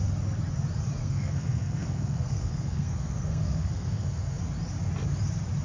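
A steady, high-pitched insect chorus, with a faint pulse repeating about once a second, over a constant low rumble.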